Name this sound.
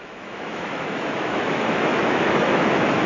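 rushing noise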